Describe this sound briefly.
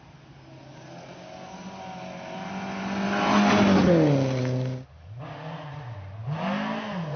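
Volvo saloon rally cars driven hard on a gravel stage, one after another, the engines revving high and dropping through gear changes and throttle lifts as each car passes. The passes are separate clips, each ending abruptly.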